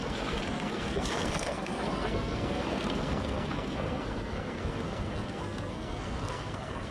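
Shallow river current rushing steadily over a riffle, a continuous watery hiss close to the microphone.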